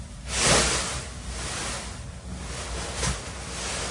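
Bean bag chair rustling and shifting as a person drops into it about half a second in, then rustling more softly as she settles in.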